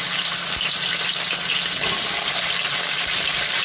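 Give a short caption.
Raw chicken pieces sizzling in hot olive oil in a wok.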